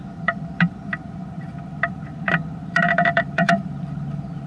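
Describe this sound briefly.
Sharp taps and knocks of a great tit moving about inside a wooden nest box, scrabbling and knocking on the wood.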